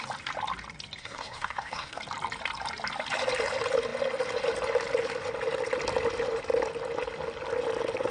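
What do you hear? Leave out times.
Limestone water poured through a sieve into a pot of palm oil and stirred in with a wooden spatula.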